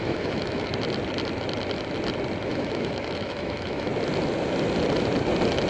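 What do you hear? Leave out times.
Buell 1125R's 1125 cc V-twin running at speed on the open road, mostly heard as a steady rush of wind and road noise.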